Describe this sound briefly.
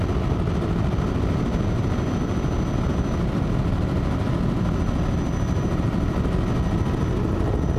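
A helicopter in flight, heard from inside the cabin.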